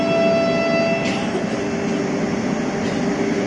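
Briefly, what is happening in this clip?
Vande Bharat Express electric trainset rolling along the station platform, its wheels and running gear giving a steady rumble.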